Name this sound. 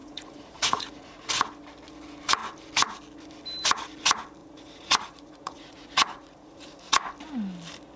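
knife chopping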